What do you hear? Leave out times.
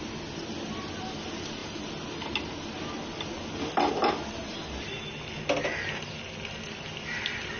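Potato pakoras sizzling steadily as they deep-fry in hot oil.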